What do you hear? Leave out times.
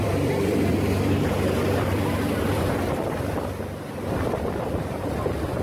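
Fishing boat's engine running steadily under way, with the rush of the churning wake and wind on the microphone.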